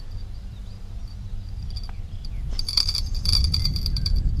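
Insect chirring: a high, fast-pulsing buzz, faint at first, that grows loud about two and a half seconds in and keeps going. A low rumble sits under it.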